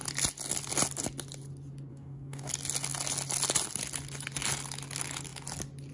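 Clear plastic wrapper around a stack of baseball cards crinkling and tearing as it is peeled open, in two spells with a short lull about one and a half seconds in. A faint low steady hum runs underneath.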